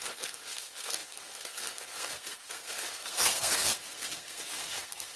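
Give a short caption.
A white mailer package being handled and opened: packaging rustling and crinkling.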